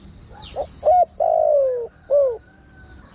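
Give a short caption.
Spotted dove cooing.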